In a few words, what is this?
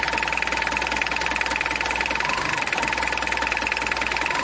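diesel engine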